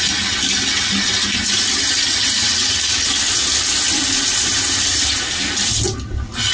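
Water running steadily from a bathroom sink tap, with a short break about six seconds in before the flow sound returns.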